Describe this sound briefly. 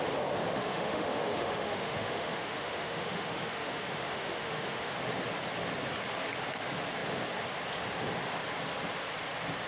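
Steady rain falling on trees.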